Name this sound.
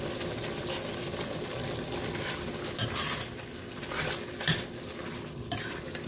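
frying food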